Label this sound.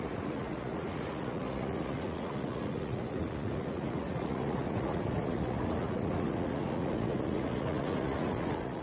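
ocean waves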